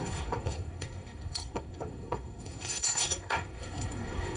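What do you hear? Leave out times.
Scattered metal clicks and clinks of a steel hex key and loose bolts against an aluminium motorcycle crankcase as its bolts are taken out.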